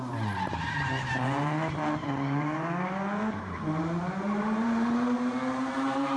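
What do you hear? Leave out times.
Drift car's engine revving hard in long swells.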